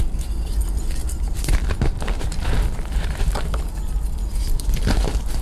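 Hands crushing and crumbling reformed gym chalk in a heap of loose powder: irregular crunching and crackling as the chunks break apart, with one sharper snap a little under two seconds in.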